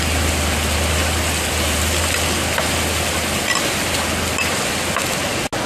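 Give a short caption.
Worms frying in a metal pan over a wood fire: a steady sizzle.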